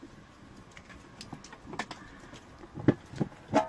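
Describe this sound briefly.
Scattered light crackling of a wood fire.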